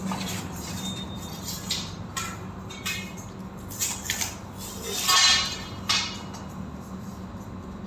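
Clatter of tools and small hardware being handled during an installation: a run of sharp clicks and knocks, the loudest about five seconds in.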